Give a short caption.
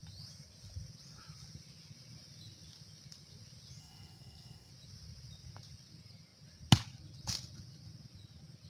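Young coconuts twisted off a palm and dropped, hitting the ground with sharp thuds.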